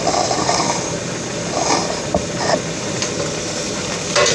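Pan of wine and butter simmering around a rockfish fillet, a steady soft bubbling, with a sharp click a little past halfway and a short clatter near the end.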